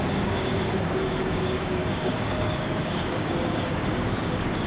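Steady low rumble of an electric locomotive hauling a goods train, still some way off as it approaches, with faint bird chirps repeating high above it.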